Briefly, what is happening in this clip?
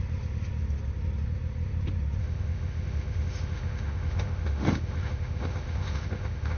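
Stiff-bristled broom scraping wet grit and debris across concrete paving slabs in intermittent strokes.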